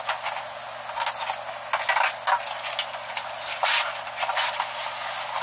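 Cardboard shipping box being opened by hand: packing tape peeling and crackling, cardboard flaps rustling and knocking, with a run of irregular sharp clicks and scrapes. Near the end the boxed product slides out against the cardboard.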